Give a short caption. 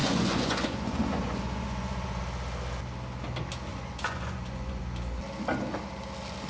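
Wheeled excavator's diesel engine running steadily while its bucket scrapes and handles earth and broken rubble.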